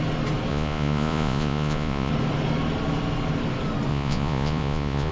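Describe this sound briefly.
Kubota M7060 tractor's diesel engine running steadily while working an 80-inch Pronovost snowblower.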